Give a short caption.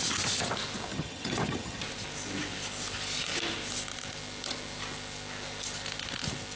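Rustling and light clicks of small objects and paper being handled.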